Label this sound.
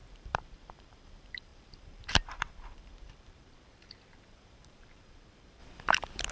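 fish splash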